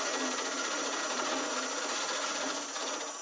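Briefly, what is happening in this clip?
Shopsmith 520 running as a wood lathe at about 950 RPM, with a steady motor whine.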